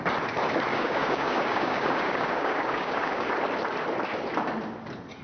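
Audience applauding, starting a moment in and dying away near the end.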